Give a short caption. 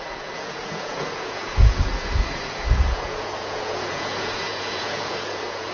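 Vorwerk Kobold vacuum cleaner with its EB370 electric brush head running: a steady rushing noise with a thin high tone, broken by clusters of brief low bumps.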